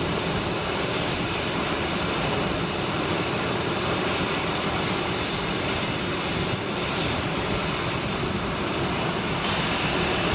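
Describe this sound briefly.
Panavia Tornado's twin RB199 turbofans running while the jet stands on the ground: a steady jet roar with a piercing high whine.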